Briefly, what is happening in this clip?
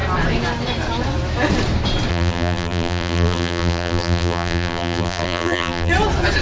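Cabin sound of a moving double-decker bus from the upper deck: a steady low engine drone under indistinct passenger chatter.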